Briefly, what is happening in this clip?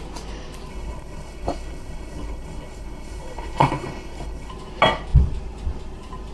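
Spatula and utensils knocking against glass mixing bowls while cornbread batter is scraped out.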